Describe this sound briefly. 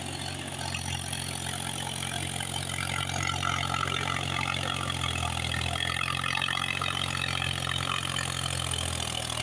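Mahindra 275 DI tractor's diesel engine running steadily under load as it pulls a cultivator through a flooded paddy field.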